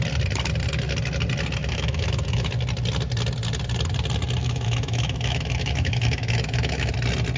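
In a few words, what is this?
engine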